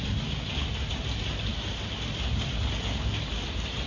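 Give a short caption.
Heavy rain falling steadily.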